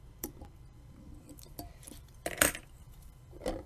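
Small metal fly-tying tools clinking and tapping as they are handled: a few separate clicks, the loudest about two and a half seconds in.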